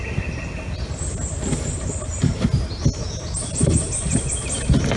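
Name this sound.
footsteps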